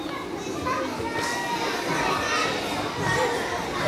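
Many young children talking among themselves at once in a large hall, a steady chatter of overlapping voices with no single speaker standing out.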